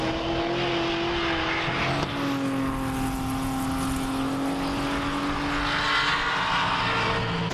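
Several racing touring cars' engines running hard at high revs as a pack drives through a corner, their engine notes steady with only small shifts in pitch.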